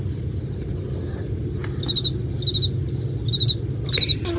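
Crickets chirping: short pulsed chirps repeating about twice a second over a low steady rumble.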